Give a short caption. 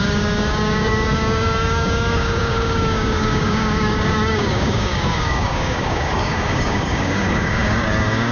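Rotax Max Evo two-stroke kart engine heard onboard at racing speed.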